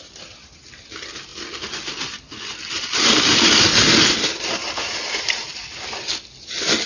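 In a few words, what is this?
plastic bag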